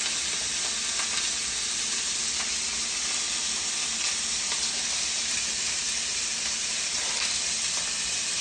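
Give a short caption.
Food frying in a pan.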